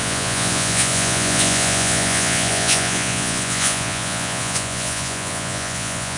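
Steady low background rumble with a few faint ticks.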